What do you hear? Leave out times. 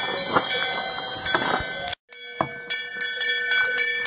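Several cowbells on cows walking along a pasture track, clanking and ringing irregularly.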